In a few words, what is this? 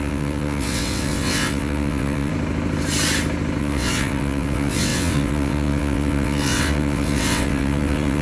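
diesel engine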